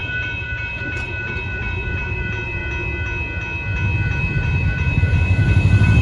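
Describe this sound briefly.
Railroad grade-crossing warning bells ringing steadily as the crossing gates lift after a train has cleared.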